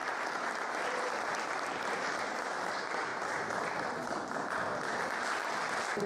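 Theatre audience applauding steadily, a dense patter of many hands clapping. A voice starts over the applause near the end.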